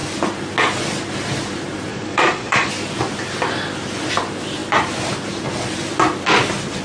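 Handled plastic rolling pin knocking and clacking against the table as laminated croissant dough is rolled out, with about six sharp knocks at irregular intervals.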